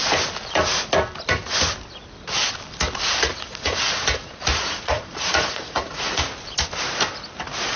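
Stiff-bristled push broom scraping across dry, dusty dirt in repeated strokes, about two a second.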